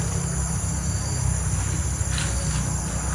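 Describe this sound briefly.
Steady chorus of crickets trilling, a high continuous shrill, over a low steady rumble.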